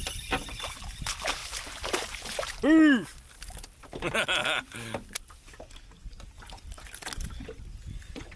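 A man's loud, short vocal whoop, rising then falling in pitch, about two and a half seconds in as a crappie is hooked and swung into the boat, followed by a few muttered words. Under it, a steady low wind rumble on the microphone and light knocks and clicks from handling the rod, reel and fish.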